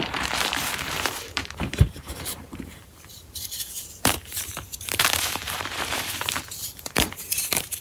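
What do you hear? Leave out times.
Hands crushing and squeezing crumbled gym chalk (magnesium carbonate) blocks and powder: an irregular run of soft crunches and crackles with several sharper crunches.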